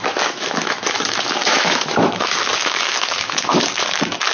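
Silver foil blind-bag wrapper crinkling and crackling in the hands as it is pulled from its small cardboard box and worked open, a dense, irregular crackle.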